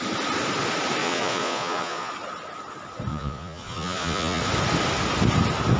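Sea surf washing on the shore, with wind buffeting the microphone. The wind grows stronger about halfway through.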